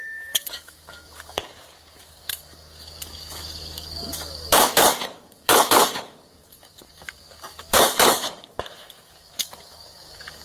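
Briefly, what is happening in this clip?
Pistol shots fired in quick pairs and short strings during a USPSA stage.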